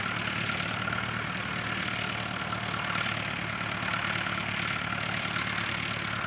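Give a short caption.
Fordson Major tractor engine running steadily under load, pulling a plough.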